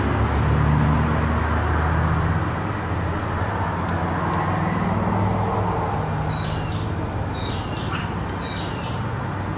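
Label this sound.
motor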